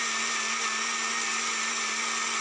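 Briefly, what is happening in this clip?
Panasonic countertop blender running at a steady speed, grinding a wet green chutney of coriander leaves and chillies.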